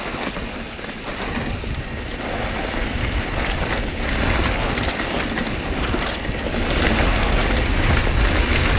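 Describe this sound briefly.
Mountain bike descending a dirt trail at speed: wind rushing over the microphone, with the tyres rolling on the dirt and the bike rattling over bumps.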